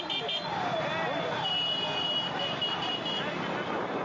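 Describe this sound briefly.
A large pack of motorcycles riding together, many engines running at once, with horns honking on and off over the din.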